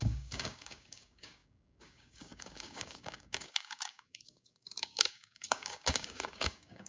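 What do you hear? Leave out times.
Foil wrapper of a trading-card pack being torn open and crinkled by hand, in several short spells of crackling with brief pauses between them.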